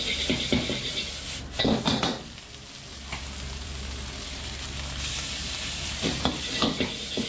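Steel ladle scraping and clacking against a wok as fried rice is stir-fried, over a steady sizzle and a low roar. The strokes stop for a few seconds in the middle, leaving only the hiss and roar, and resume near the end.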